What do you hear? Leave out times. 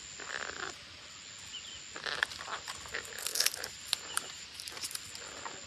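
Green parakeets making short rasping calls and clicks.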